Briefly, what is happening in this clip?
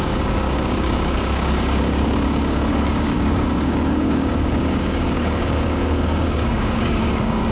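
Dirt bike engine under way, its pitch climbing and dropping several times as the rider works the throttle through the gears, over a steady rush of noise.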